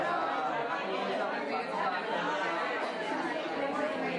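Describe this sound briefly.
Many people talking at once around tables: a steady din of overlapping conversations in which no single voice stands out.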